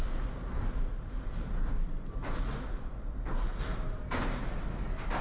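Train rolling onto a train ferry, with a steady low rumble from its wheels on the rails and three short clunks a second or two apart as the wheels cross rail joints and points on the linkspan.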